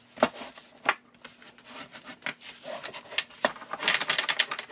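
Hands rubbing and sliding over sheets of paper. Sharp clicks come twice in the first second or so, then a quick rattle of clinks near the end from a very noisy bracelet knocking against the desk.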